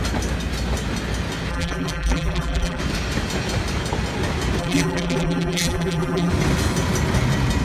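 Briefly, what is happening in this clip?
Passenger coaches and a caboose of an excursion train rolling past over a level crossing, a steady rumble of wheels on the rails.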